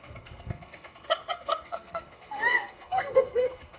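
A person laughing: a run of quick giggles about a second in, then more laughter with a rising-and-falling pitch near the middle and toward the end.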